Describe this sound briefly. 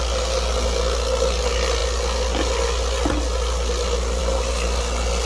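Lot-O vibratory rock tumbler running, a steady hum as its barrel of agates vibrates in 1000-grit aluminum oxide and borax.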